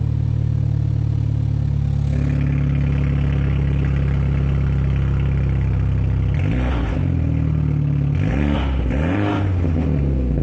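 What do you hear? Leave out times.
BMW N20 2.0-litre turbocharged four-cylinder in an F30 3 Series, heard at the tailpipes of a Fi aftermarket valved exhaust.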